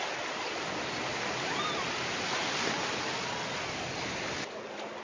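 Ocean surf washing in the shallows, a loud, steady rush of water with faint calls of swimmers in the background; the rush drops away about four and a half seconds in.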